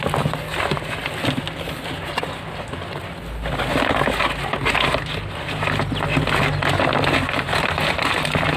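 Woven plastic sack rustling and crinkling as hands gather and fold it, along with soil being pressed down by hand. The rustling grows louder and denser about three and a half seconds in, with a sharper crackle just before the end.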